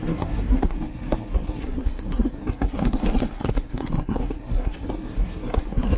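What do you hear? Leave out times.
A mountain bike ridden over a dirt trail strewn with dry leaves and heard up close from the bike: a steady rumble of tyres and rushing air, broken by frequent rattling knocks over bumps.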